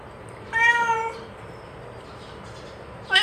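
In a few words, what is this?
cat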